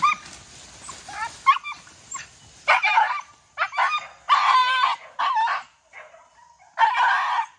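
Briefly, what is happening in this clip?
Hunting dogs barking over and over in quick runs of short, sharp barks.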